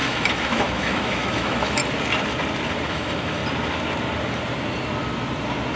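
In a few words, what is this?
wrecking ball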